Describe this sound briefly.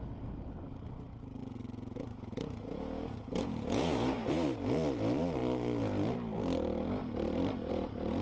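Dirt bike engine heard from the rider's helmet camera, revving hard and easing off again and again as the bike is ridden over rough, muddy ground. Short knocks and clatter sound throughout as the bike hits bumps and ruts.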